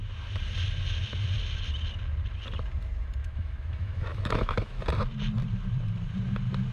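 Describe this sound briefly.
Turbocharged Chrysler PT Cruiser's engine revving as the car spins donuts on a dirt field, its note rising and falling, with the tyres spinning and throwing dirt.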